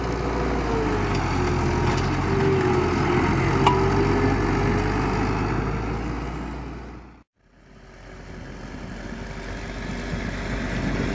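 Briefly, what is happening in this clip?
New Holland T7070 tractor's six-cylinder diesel engine running steadily under load while pulling a plough through the soil. It is heard in four separate stretches, each fading in and out, cut apart by brief silences.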